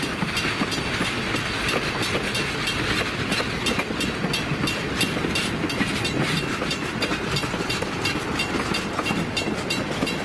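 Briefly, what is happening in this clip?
Passenger train of heavyweight coaches rolling past, wheels clattering over the rail joints, while a grade-crossing bell rings steadily.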